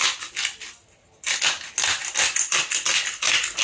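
Black peppercorn grinder being twisted over a bowl of vegetables: a quick run of sharp grinding clicks, about four a second, with a brief pause about a second in.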